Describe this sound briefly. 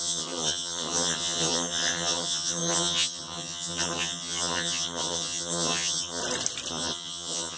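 Consul Maré CWL10 top-loading washing machine agitating a load of cloths while water pours into the tub: steady irregular sloshing and splashing of the churning water with the stream of the fill.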